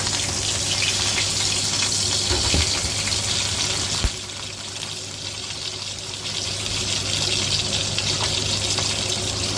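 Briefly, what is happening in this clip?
A whole yellow croaker pan-frying in oil in a stainless steel wok: a steady sizzle with scattered crackles over a low hum.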